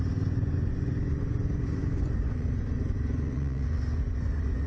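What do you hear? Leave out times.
Honda Africa Twin CRF1000L's parallel-twin engine running steadily under way on a dirt track.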